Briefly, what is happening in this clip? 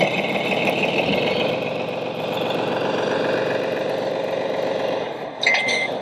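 Reversing alarm from a radio-controlled tipper truck's sound module.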